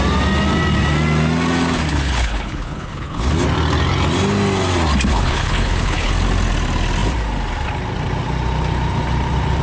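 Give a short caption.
Lada Niva engine revving hard again and again as it churns through deep mud and water, its pitch climbing and falling with each push.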